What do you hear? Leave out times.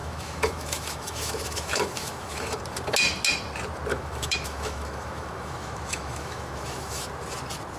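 Scattered metallic clicks and knocks as a long steel bolt is worked by hand through a rear suspension lateral link bushing.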